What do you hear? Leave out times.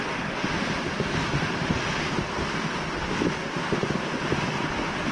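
Steady rushing wind.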